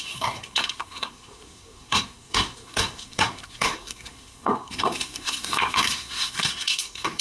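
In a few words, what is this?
hammer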